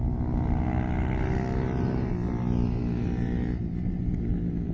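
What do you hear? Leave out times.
Racing motorcycles, TVS Apache 200s, running on track, the engine pitch climbing and dropping again and again as the revs rise and fall through the gears.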